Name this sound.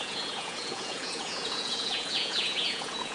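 bird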